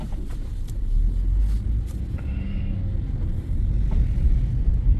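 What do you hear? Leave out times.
Car driving slowly, heard from inside the cabin: a steady low rumble of engine and road noise.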